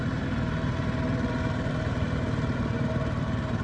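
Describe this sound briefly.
Two-wheel walking tractor's single-cylinder diesel engine running steadily while it pulls a loaded trailer through a muddy rice field.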